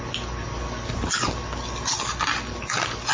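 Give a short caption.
A dried Asian forest scorpion being bitten and chewed: a few crisp crunches.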